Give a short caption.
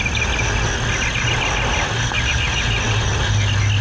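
Pond-side outdoor ambience: repeated short chirping trills in small groups over a thin, steady high tone.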